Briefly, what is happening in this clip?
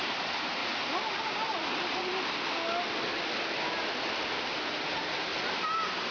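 Water of a rocky mountain stream cascading over boulders: a steady, loud rush. Faint distant voices come through it now and then.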